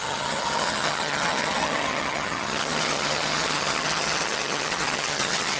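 Cars driving by on a wet street, their tyres hissing on the wet pavement; the noise swells to its loudest about four and a half seconds in and eases off near the end.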